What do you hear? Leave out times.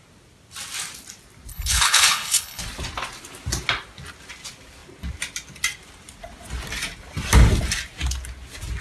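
Footsteps crunching over fallen plaster and rubble on a corridor floor, in irregular bursts with pauses.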